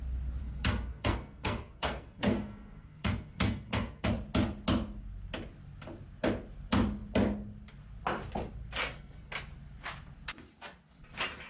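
Hammer striking metal held in a bench vise: about two dozen sharp blows in quick irregular runs, some leaving a short metallic ring.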